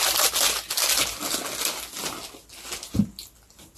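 Plastic snack wrapper crinkling and crackling as it is pulled open by hand, thickest in the first two seconds and then thinning to scattered crackles.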